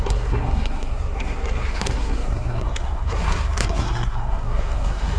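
Steady low rumble of the boat while a crab hoop net is hauled up alongside on its line. A few short splashy clicks come about two seconds in and again around three and a half to four seconds, as the net nears and breaks the water's surface.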